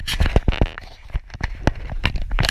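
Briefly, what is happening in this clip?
Scraping, rubbing and clicking of a chest-mounted action camera against a dog's fur and harness straps as the dog moves, over a low rumble.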